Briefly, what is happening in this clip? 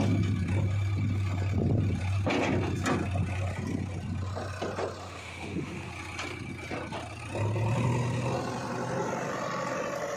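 JCB 3DX backhoe loader's diesel engine running, its pitch stepping up as it revs to work the loaded front bucket.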